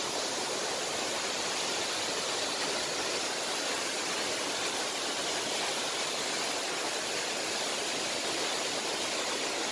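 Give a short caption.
Tall waterfall pouring into its plunge pool: a steady, even rush of falling water.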